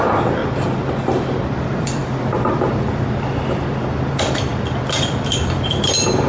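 A steel saucepan set down on a gas hob's grate with one sharp clank, then scattered small clicks and clinks of kitchenware as a bottle cap is twisted open.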